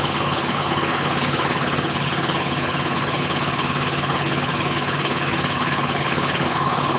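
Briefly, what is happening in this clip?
Air compressor motor running with a steady hum.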